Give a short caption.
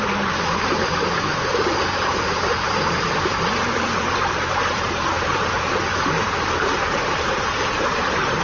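A shallow forest stream running steadily over sticks and stones.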